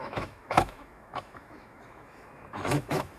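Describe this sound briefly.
Plastic dashboard trim on an Audi S4 being pressed and worked into place around the instrument cluster: scattered light clicks and creaks of the panel.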